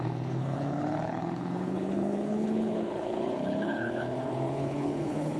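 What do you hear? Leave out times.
A procession of Ford Mustangs pulling out one after another and accelerating away. Their engine notes overlap and climb in pitch again and again, dropping back between climbs as gears change.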